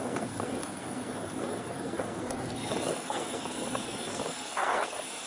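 Steady wind and riding noise from a moving bicycle, heard at a handlebar-mounted camera, with a short louder rush about four and a half seconds in.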